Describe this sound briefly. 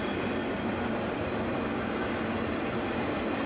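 Autorack freight cars rolling past: a steady rumble of steel wheels on rail, with regular clicks as the wheels cross rail joints.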